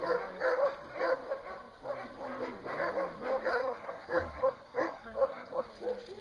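A team of sled dogs barking and yipping, a few barks a second, overlapping and growing quieter toward the end.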